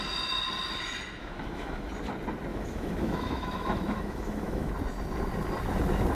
14 wird nicht mehr gebraucht